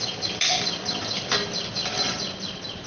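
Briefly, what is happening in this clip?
Steel ladle clinking against a metal kadai and a steel serving bowl as curry is ladled out.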